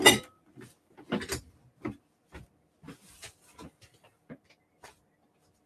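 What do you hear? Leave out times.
A person getting up and walking out of a room.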